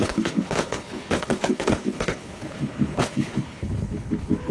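Fireworks going off: a rapid string of sharp bangs and crackles, densest in the first second and a half, with one big single bang about three seconds in.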